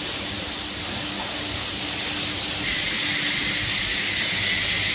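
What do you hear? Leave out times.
Water spraying onto a wet floor: a steady hiss, over a faint steady hum.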